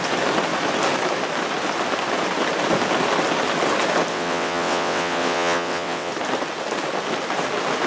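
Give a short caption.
Rain falling steadily on a wet paved driveway, an even, dense hiss.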